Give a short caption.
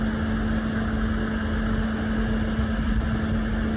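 Vehicle engine idling with a steady, unchanging hum.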